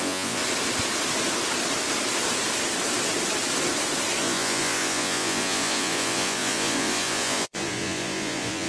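Small forest waterfall, water dropping 8–10 m down a rock face, making a steady rushing. There is a brief break just before the end, then the rushing resumes a little quieter.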